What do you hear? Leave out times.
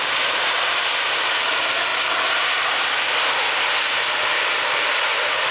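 Boeing 777-300ER's GE90-115B jet engines.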